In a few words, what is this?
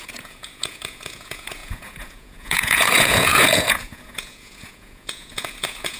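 paintball marker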